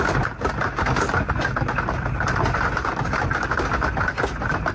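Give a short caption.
Heavy rain drumming steadily on the roof of a camper van, heard from inside as a dense, continuous patter of taps.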